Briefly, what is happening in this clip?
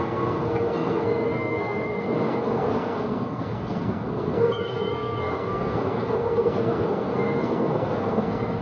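Freight train of loaded flat wagons rolling steadily past, its wheels running on the rails. Thin high squeals from the wheels come and go over the rumble.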